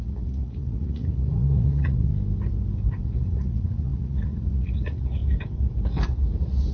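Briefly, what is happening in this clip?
Close-miked chewing of a bite of chili cheese hot dog: soft, sparse wet clicks of the mouth and jaw.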